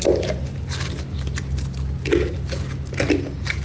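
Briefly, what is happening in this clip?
Soft slime being pulled out of a plastic jar and kneaded by hand in a glass dish.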